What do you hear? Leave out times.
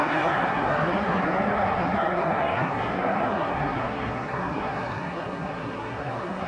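Jet engine noise from an Airbus A319-132's IAE V2500 turbofans as the airliner rolls out after touchdown.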